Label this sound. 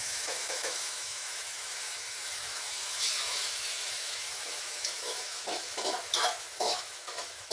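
tempering sizzle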